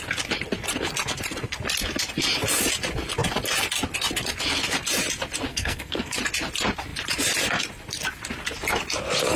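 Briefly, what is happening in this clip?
Close-miked eating sounds from two people chewing rolled pancake wraps: many short wet lip smacks and mouth clicks, with an occasional slurp from a spoon of soup.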